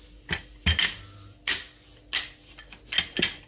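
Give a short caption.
Wooden rolling pin knocking against a stone countertop as dough is rolled out.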